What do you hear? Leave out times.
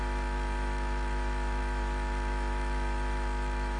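Steady electrical mains hum from the audio feed, unchanging, with no other sound over it.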